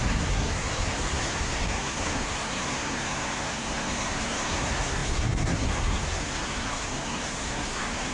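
Heavy rain pouring down steadily, an even hiss. Low gusts of wind rumble through it, strongest about five and a half seconds in.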